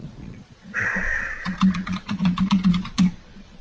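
Computer keyboard typing: a quick run of a dozen or so keystrokes lasting about a second and a half, with the last key struck hardest. The keystrokes enter a search term.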